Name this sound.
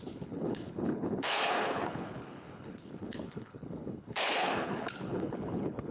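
pistol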